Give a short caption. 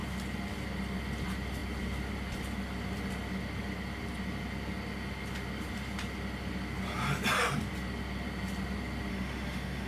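Steady electrical or mechanical hum with a constant high whine, the background noise of a room recorded at night.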